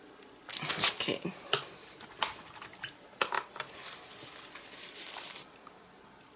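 Light clinks and clatters of small hard objects being handled: a quick cluster about half a second in, then scattered clicks that stop near the end.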